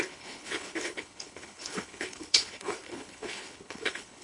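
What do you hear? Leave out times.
Young Shih Poo puppies nursing.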